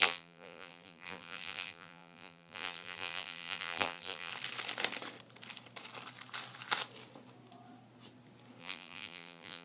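Foil wrappers of Magic: The Gathering booster packs crinkling as the packs are handled, in irregular bursts with a few sharp clicks, busiest from about two and a half to five and a half seconds in.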